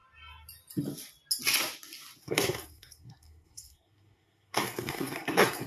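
Several short bursts of rustling and scraping handling noise, the longest cluster near the end.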